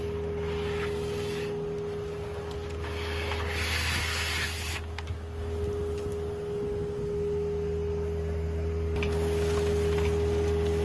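Hydrovac trailer's 4310 vacuum blower running steadily with a whine over a low drone, while its suction tube pulls wet soil and gravel out of a hole with a rushing hiss and rattle of debris. The rush surges briefly about three and a half seconds in and grows louder and fuller near the end.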